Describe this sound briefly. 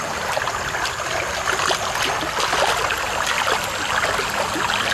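River water running steadily over a shallow riffle, with crackles and rustles of someone moving through riverbank undergrowth and a thin steady high tone through most of it.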